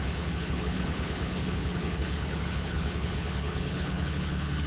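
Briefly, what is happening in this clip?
Turbocharged 2.0 engine of a 1987 Jetta methanol drag car running at a steady speed.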